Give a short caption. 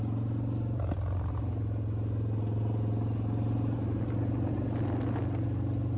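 Kawasaki Vulcan 1600 Mean Streak's V-twin engine and exhaust under way, heard from the rider's seat.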